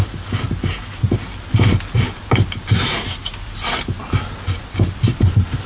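Hands pressing and smoothing coarse granular bonsai soil in a shallow pot: gritty rubbing and scraping with irregular light crunches and taps.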